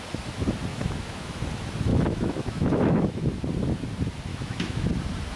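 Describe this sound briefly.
Wind buffeting the microphone in uneven gusts, a low rumble that swells and fades.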